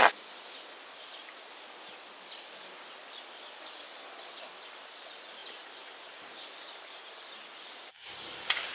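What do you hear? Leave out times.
Minced meat frying and sizzling in butter in a steel pot, stirred with a wooden spoon, with scattered clicks and scrapes.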